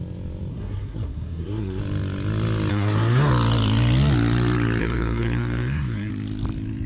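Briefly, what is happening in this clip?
Small dirt bike's engine riding past close by on a dirt track.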